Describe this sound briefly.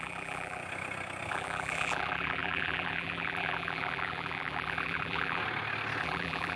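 Kubota MU4501 tractor's four-cylinder diesel engine running steadily while it pulls a fully loaded trailer through mud.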